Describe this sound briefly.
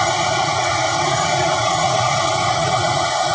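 A turboprop airliner's turbine engine running steadily on the ground.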